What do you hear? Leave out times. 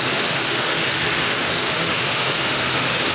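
Twin-turboprop ATR airliner taxiing: a steady, loud propeller drone with a thin high turbine whine over it.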